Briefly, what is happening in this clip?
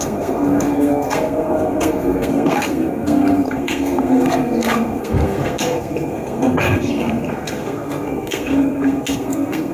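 Close-up eating sounds: steady chewing with many small, sharp, wet mouth clicks and smacks as rice, chicken hearts and raw cucumber are eaten by hand.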